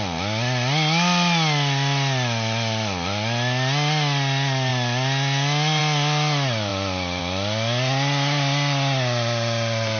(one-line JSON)
{"title": "Durweston, Dorset, UK - Tree Felling", "date": "2012-06-26 18:35:00", "description": "Chainsaw felling a large tree into water.", "latitude": "50.88", "longitude": "-2.20", "altitude": "39", "timezone": "Europe/London"}